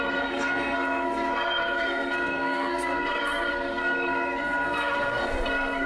Church of Nativity, Bethlehem - Bells and talks
In this very special place, they say Jesus was born. While bells are running, people are chitchatting and birds are eating what tourists left behind. (Recorded with Zoom4HN)